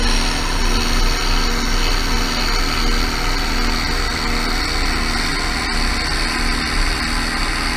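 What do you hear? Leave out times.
A tractor engine and a towed airblast orchard sprayer running steadily, the sprayer's fan blowing oil spray into apple trees.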